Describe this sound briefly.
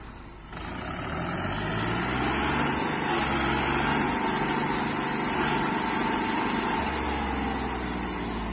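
Mahindra 265 tractor's diesel engine straining under heavy load as the tractor, stuck in soft sand with a loaded trailer, tries to pull free. The revs rise and fall a couple of times.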